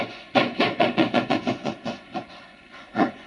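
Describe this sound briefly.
JS class 2-8-2 steam locomotive working hard to get away from a standstill.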